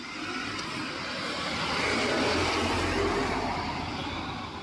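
A car driving past close by: tyre and engine noise swells to a peak about halfway through and fades away.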